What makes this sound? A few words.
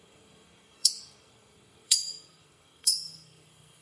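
lovebird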